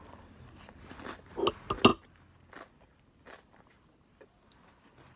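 Someone chewing Frito Scoops corn chips (with chili) in their mouth: crisp crunches, a cluster of the loudest about one and a half seconds in, then softer, scattered crunching.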